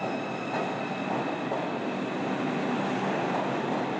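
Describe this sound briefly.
New York City subway trains running through an underground station.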